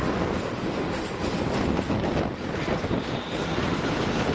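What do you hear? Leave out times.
Canadian Pacific diesel freight train passing close alongside.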